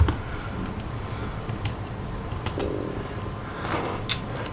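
Sparse small clicks and ticks of a screwdriver working small Phillips screws out of a laptop's bottom panel, with a louder little cluster of clicks about four seconds in.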